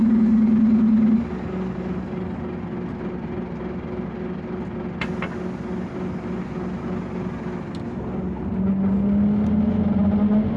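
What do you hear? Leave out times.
Scania K230UB city bus driving, heard from inside, with a loud steady droning hum.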